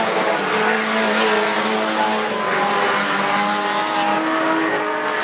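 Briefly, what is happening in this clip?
A pack of old race cars' engines running and revving together on a dirt track, several overlapping pitches rising and falling as they speed up and lift off.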